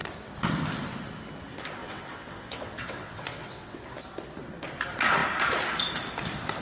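Sabre fencing footwork and blade play: sneakers squeaking and stamping on the gym floor, with sharp clicks of blades meeting. The loudest hits come about four and five seconds in.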